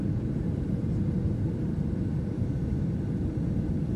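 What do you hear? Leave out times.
Jet airliner cabin noise on approach to landing: the engines and airflow give a steady low rumble, with a few faint steady tones above it.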